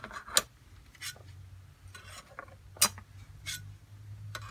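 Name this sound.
plates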